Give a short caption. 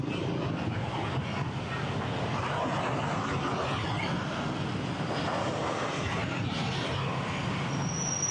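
Dense rush-hour motorbike traffic: a steady loud din of scooter engines and road noise, with short horn beeps several times.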